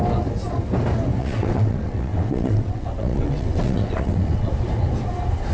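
Meitetsu electric train running at speed, heard from inside the car: a steady low rumble of wheels on rails with several sharp clicks over rail joints.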